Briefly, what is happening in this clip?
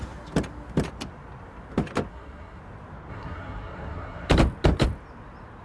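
Car doors opening and shutting.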